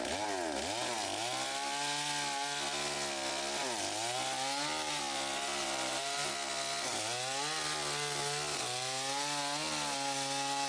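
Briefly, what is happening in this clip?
Two-stroke chainsaw cutting into a large tree trunk at high revs. The engine note sags again and again as the chain bites and loads up.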